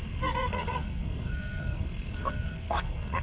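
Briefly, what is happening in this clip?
Short croaking animal calls that rise and fall, in quick groups of two or three, with a few sharp knocks in between.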